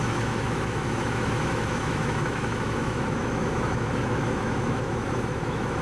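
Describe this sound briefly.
Steady drone of a fire engine's diesel engine and pump running to supply the hose lines.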